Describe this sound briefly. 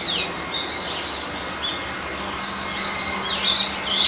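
Wild birds calling over and over outdoors: high, sharp chirps and short notes that sweep up and down.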